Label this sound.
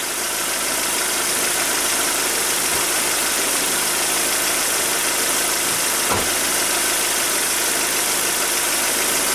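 car engine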